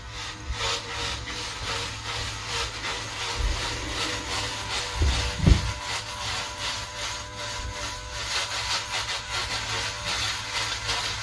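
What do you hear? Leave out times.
Cordless electric hair trimmer buzzing as it is run close over a shaved scalp, its blades rubbing against the skin, with a few soft knocks as it is handled.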